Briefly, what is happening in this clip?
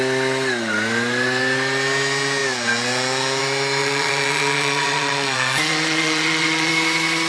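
Garelli Noi moped's 50cc two-stroke engine running at high revs with the bike on its stand, the rear wheel spinning.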